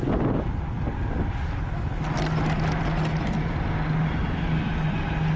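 Ride noise from a motorcycle moving along a road: wind rushing over the microphone with the engine running underneath, a steady low hum holding through the middle. The sound cuts out abruptly for an instant near the end.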